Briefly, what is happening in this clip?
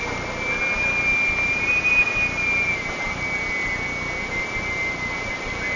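A steady high-pitched whine that wavers slightly in pitch, over faint background hiss.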